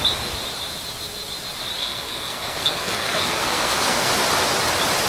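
Surf washing onto a sandy beach: a soft, steady hiss of waves that swells about two-thirds of the way through, with a few faint, short high chirps now and then.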